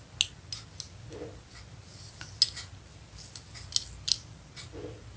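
Metal crochet hook working yarn by hand: about seven faint, sharp clicks at irregular intervals, the loudest right at the start, over near silence.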